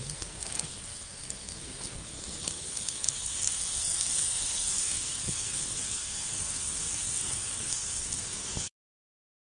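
Stew simmering and sizzling in a large aluminium wok over a gas burner: a steady hiss that grows a little louder about three seconds in and cuts off suddenly near the end.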